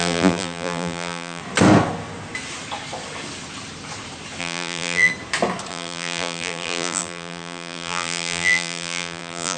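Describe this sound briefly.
Sharp Healsio AX-HC2 oven being loaded and started: a few sharp knocks and clatter, two short beeps from its control panel.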